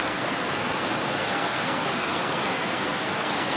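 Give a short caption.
Steady rushing of a fast-flowing river.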